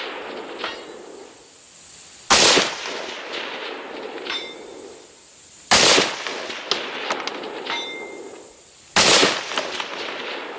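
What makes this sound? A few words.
rifle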